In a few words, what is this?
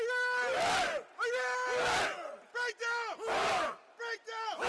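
chanting group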